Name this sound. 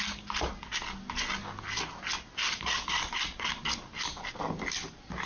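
stirring spoon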